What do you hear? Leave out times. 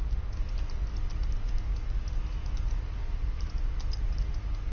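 Computer keyboard keys clicking in quick, uneven runs as a name is typed.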